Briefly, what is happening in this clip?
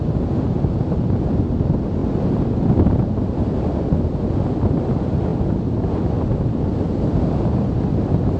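Steady wind buffeting on the microphone of a camera riding on a moving motorcycle at about 30 to 40 mph. Beneath it runs the BMW K1300S's inline four-cylinder engine.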